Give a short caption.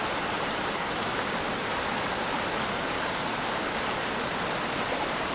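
Waterfall rushing.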